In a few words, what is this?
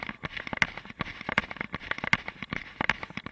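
footsteps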